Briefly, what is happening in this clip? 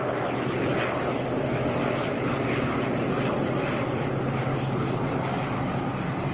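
Air Tractor AT-802 Fire Boss turboprop engine and propeller running steadily as the floatplane skims the lake scooping water.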